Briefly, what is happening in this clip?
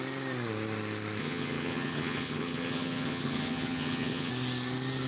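Diesel pulling tractor's engine running at full load as it drags the weight sled, a loud steady note that wavers several times.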